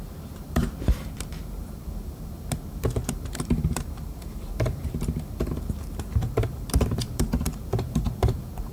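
Computer keyboard typing: irregular keystrokes in short clusters with pauses between them, as commands and text are entered in a terminal text editor.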